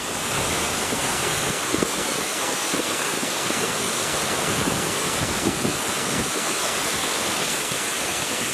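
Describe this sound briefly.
Waterfall rushing: a steady, even noise of falling water.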